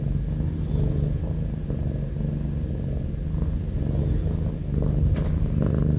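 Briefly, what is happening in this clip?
Domestic cat purring steadily, close to the microphone.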